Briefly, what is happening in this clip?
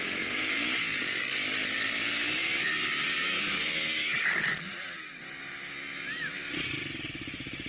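Enduro dirt bike's engine running and revving up and down as it is ridden off-road, its pitch rising and falling repeatedly.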